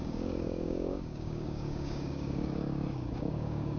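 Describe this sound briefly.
Enduro dirt bike engine being ridden, revving up and easing off over and over.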